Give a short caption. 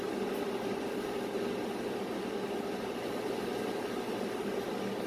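Steady engine noise during an airliner pushback, from the pushback tug's engine and the Boeing 787-9's auxiliary power unit.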